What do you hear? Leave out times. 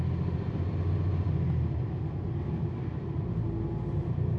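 Cummins ISL9 diesel engine of a NABI 40-ft transit bus, heard from inside the bus.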